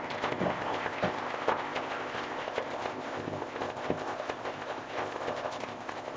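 Rain falling on a vehicle, heard from inside the cabin: a steady even hiss with scattered small ticks of drops.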